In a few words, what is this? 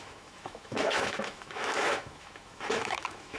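plastic cone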